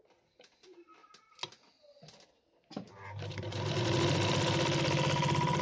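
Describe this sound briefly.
Kehler Altenberg sewing machine stitching through heavy canvas with thick thread and an industrial needle.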